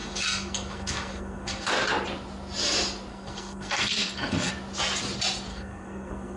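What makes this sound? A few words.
tool handling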